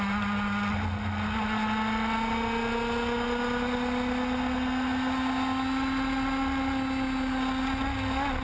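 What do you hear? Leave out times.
A TKM Extreme kart's 100cc two-stroke engine, recorded on board, running at full throttle. Because the kart is direct-drive with no gearbox, its note climbs slowly with road speed along the straights.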